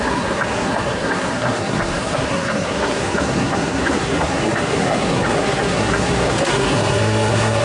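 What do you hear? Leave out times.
Scania R500 semi's V8 diesel engine running steadily under way with a full load, heard from inside the cab over road noise.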